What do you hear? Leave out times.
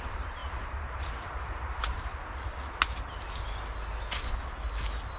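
Birds chirping faintly over a steady low rumble, with a few footsteps as sharp clicks at intervals.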